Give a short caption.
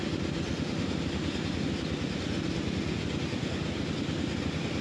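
Steady rushing of a shallow river running over rocks, with a deep low rumble.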